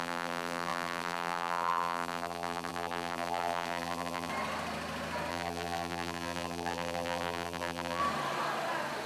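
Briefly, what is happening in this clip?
Delivery truck engine idling with a steady low hum under a crowd's chatter.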